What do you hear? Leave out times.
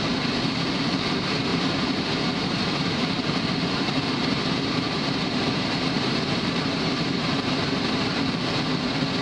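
Two homemade propane forge burners with MIG-tip gas jets, burning side by side at about 7 PSI with a steady, even rush of flame noise.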